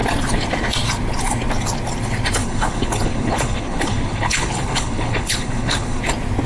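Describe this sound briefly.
A person chewing a mouthful of teriyaki chicken close to the microphone, with scattered sharp wet mouth clicks and smacks.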